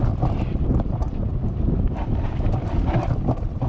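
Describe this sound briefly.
Wind buffeting the microphone over an unbroken clatter of short knocks and rattles from a mountain bike jolting down a rough dirt trail at speed.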